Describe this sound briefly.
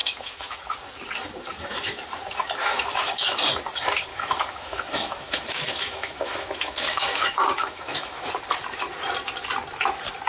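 Several dogs and a cat eating dry kibble from a shared bowl: faint, irregular crunching and clicking of the food, with pieces knocking about in the bowl.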